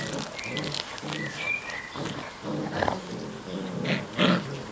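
Dogs growling in rough play as an adult standard poodle wrestles a black puppy: low growls in short bouts, with a louder, sharper cry about four seconds in.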